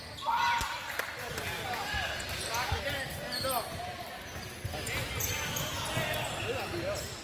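A basketball bouncing on a hardwood gym floor during play, with voices of players and spectators calling out in a large gym.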